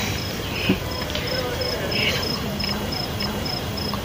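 A cricket chirping steadily, one short high chirp about three times a second, over faint background voices; a light tap sounds about a second in.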